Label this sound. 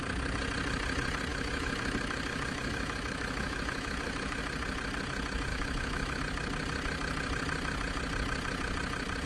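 diesel engine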